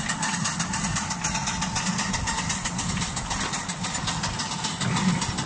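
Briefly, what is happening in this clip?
A 7¼-inch gauge De Winton vertical-boiler miniature steam locomotive running along its track.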